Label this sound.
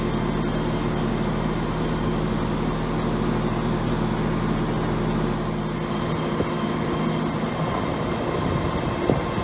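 train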